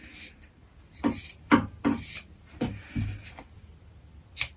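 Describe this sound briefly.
Fabric scissors snipping through sewn cuff pieces, trimming the seam allowances and clipping the corners: a series of short, faint cuts at irregular intervals.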